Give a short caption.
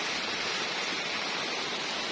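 Heavy rain falling steadily on leaves and ground, an even hiss.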